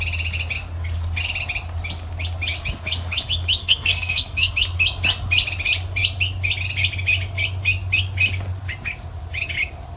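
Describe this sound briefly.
A bird calling repeatedly: first a quick run of chirps.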